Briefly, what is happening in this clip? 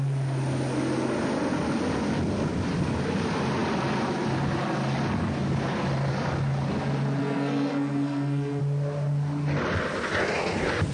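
Twin-engine propeller aircraft flying low overhead.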